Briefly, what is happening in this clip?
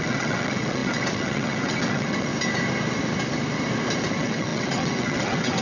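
Railroad speeder rolling along the track: its small engine runs steadily under a constant rumble, with irregular clacks of the steel wheels on the rails.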